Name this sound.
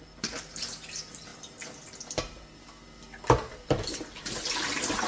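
frying pan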